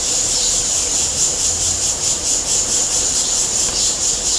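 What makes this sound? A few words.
insect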